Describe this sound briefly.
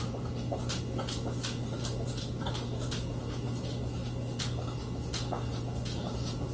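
A person doing jumping jacks.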